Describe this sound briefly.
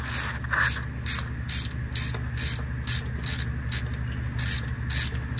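A hand ratchet wrench being swung back and forth on a bolt.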